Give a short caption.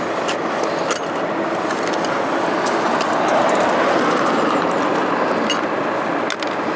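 Metal hand tools (wrenches and a screwdriver) clinking against each other in a fabric tool bag as a hand rummages through it, over steady rustling of the bag.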